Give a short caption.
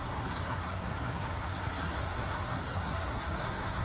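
Diesel engines of a KiHa 183-series express railcar idling, a steady low hum.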